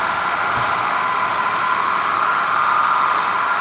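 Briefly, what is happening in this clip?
DCC-controlled model diesel locomotive running along the track with a short freight train, giving a steady mechanical whine and hum.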